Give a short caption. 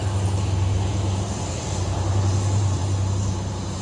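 Egyptian National Railways diesel locomotive passing close with a steady, heavy low engine drone.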